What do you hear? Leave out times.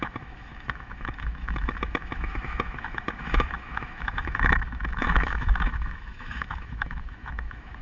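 Mountain bike descending a rough dirt trail at speed: a steady rush of wind on the microphone and tyre noise on dirt.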